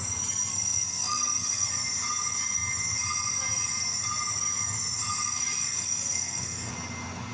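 Altar bells rung continuously over loudspeakers at the elevation of the host, a steady high ringing of several clashing tones that dies away near the end.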